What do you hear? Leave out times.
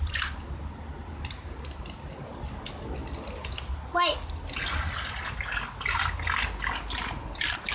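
Water splashing and trickling in a paddling pool, stirred by small toy boats moving on it, in irregular small splashes and drips.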